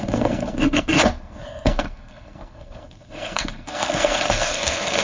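A cardboard box is handled and opened, with a few knocks and scrapes in the first two seconds. From about four seconds in, tissue paper rustles and crinkles steadily as hands unwrap the contents.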